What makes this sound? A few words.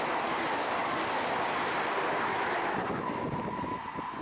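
train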